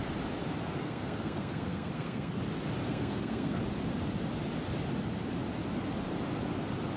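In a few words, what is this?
ocean waves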